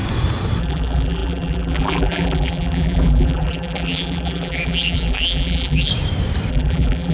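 Birds chirping: a cluster of short up-and-down calls from about four to six seconds in, over a steady low outdoor rumble, with a few sharp clicks.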